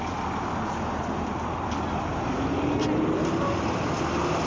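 Steady outdoor background noise, a low rumble like road traffic, with a few light knocks from the phone being handled close to the microphone.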